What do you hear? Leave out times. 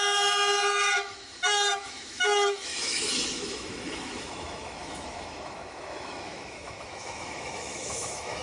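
Diesel locomotive horn.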